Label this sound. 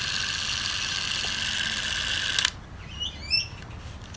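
movie camera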